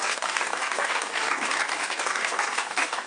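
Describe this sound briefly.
A small audience applauding, many hands clapping at once.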